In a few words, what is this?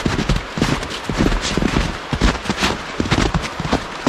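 footsteps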